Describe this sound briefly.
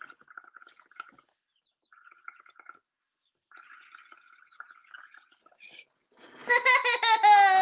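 Soft gurgling of air blown through a straw into a pot of paint and washing-up liquid, in short spells.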